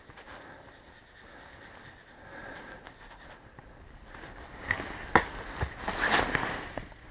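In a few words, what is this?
clothing rustle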